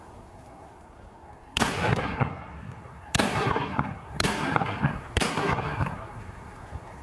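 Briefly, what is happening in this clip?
AK-pattern pistol in 7.62x39 firing: one shot.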